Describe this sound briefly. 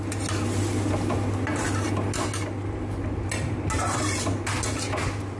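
A metal cooking utensil scrapes and clinks irregularly against a metal kadai as potatoes and cauliflower are stirred and fried, over a steady low hum.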